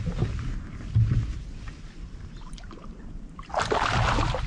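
A hooked fish splashing at the surface right beside a kayak as it is landed: one short, loud burst of splashing near the end. A dull knock on the kayak comes about a second in.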